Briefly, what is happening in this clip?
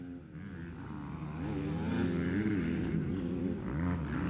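Several motocross dirt bikes revving up and down as they ride the track, with the engine pitch rising and falling through the throttle changes.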